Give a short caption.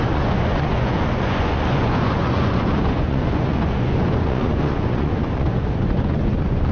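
Kawasaki Z1000SX inline-four running at a steady cruise, its even engine note under loud wind noise buffeting the microphone at motorway speed. The pitch holds level, with no gear changes or acceleration.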